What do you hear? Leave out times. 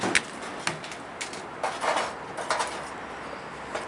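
Scattered metallic clinks and knocks of tongs against a metal box and wire cage while burning firewood is moved under the box.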